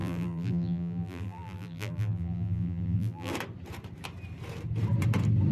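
Low engine rumble of a motor vehicle running nearby, growing louder about four and a half seconds in, with a few light clicks.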